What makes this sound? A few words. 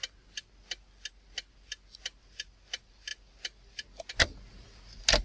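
ticking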